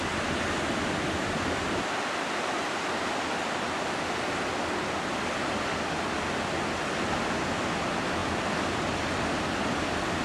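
Ocean surf breaking and washing ashore, a steady even rush of water noise.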